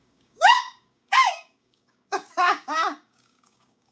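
A woman's voice without clear words, laughing and giving short high exclamations. There is one rising call, then another, then a quick run of three near the middle of the clip.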